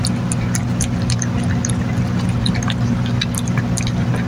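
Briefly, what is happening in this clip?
A cat eating turkey paté from a glass plate: an irregular run of small clicks and smacks from chewing and licking, continuing throughout.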